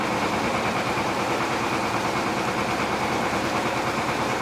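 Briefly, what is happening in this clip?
Small boat engine running steadily with a fast, even chugging pulse.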